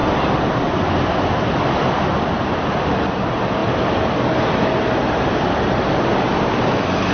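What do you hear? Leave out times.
Hino city bus's engine running close by as it pulls away from the stop and gathers speed, over steady road traffic.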